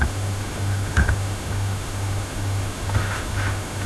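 A few scattered keystrokes on a computer keyboard, a quick cluster just after the start, one about a second in and another near the end, over a steady low electrical hum.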